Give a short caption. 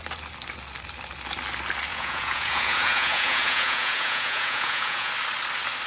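Whole tilapia frying in hot oil in a pan.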